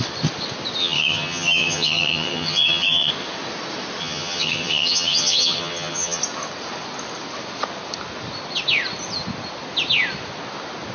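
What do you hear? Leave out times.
Wild birds singing: scattered chirps, short trills and quick whistled notes, some rising and falling, over a faint outdoor hiss.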